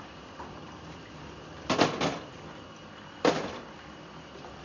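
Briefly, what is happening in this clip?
Manual construction work: irregular knocks and clatters of tools and materials being struck or set down.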